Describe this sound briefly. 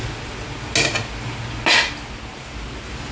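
A plate scooping cooked rice and tipping it into a cooking pot: scattered scrapes and knocks of the plate against the pot rims, about ten of them.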